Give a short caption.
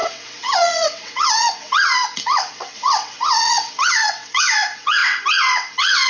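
Husky puppy yipping and howling in a high voice.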